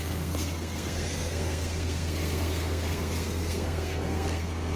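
Vegetables stir-frying in a wok on a barbecue grill: an even frying hiss with light scrapes of a wooden spatula, over a constant low hum.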